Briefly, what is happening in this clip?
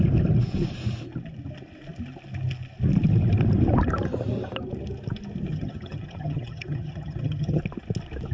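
A scuba diver breathing underwater through a regulator.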